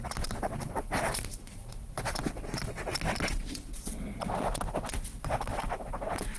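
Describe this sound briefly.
Kobo Stylus nib writing on the Kobo Elipsa's screen, heard close up: quick scratchy strokes and small ticks of pen on screen, with a couple of brief pauses.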